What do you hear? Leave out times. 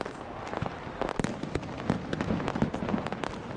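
Aerial fireworks display: shells bursting in a dense, unbroken run of bangs and crackles.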